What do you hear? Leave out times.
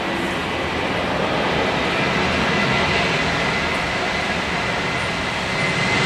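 Jet engines of an Airbus A330-202 airliner moving slowly on the runway: a steady rush with a thin high whine.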